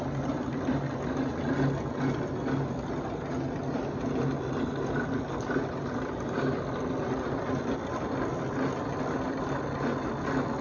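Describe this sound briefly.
Code 3 MX7000 light bar running with its rotator motors turning the lamps and reflectors, a steady mechanical whirring with a low hum and gear chatter.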